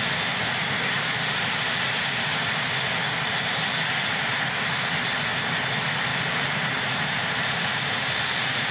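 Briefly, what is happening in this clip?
AH-64 Apache helicopter's twin turboshaft engines running steadily: a constant rushing noise with a high, even whine.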